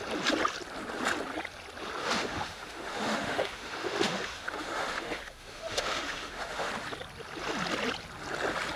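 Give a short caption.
A kayak being paddled.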